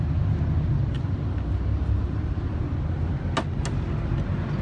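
Steady low hum of an idling car engine. About three and a half seconds in, a sharp plastic click is followed by a lighter one as a hand grips the Chevrolet Aveo's inside door mirror trim cover.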